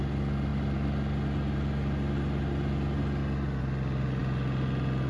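Compact tractor's engine running steadily at a constant speed as the tractor drives through snow, heard close from the operator's seat.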